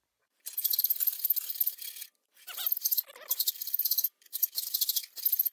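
Hand file working the steel jaw of a pair of Knipex parallel-jaw pliers clamped in a bench vise, in three long bouts of filing starting about half a second in. The jaw is being filed down further so it will fit around a rivet.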